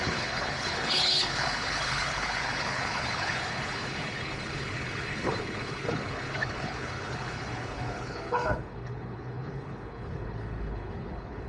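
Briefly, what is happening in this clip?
Wet city traffic in heavy rain.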